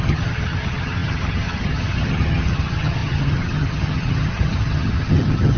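Steady low rumble of street traffic and car engines, mixed with wind noise on the microphone in blowing snow.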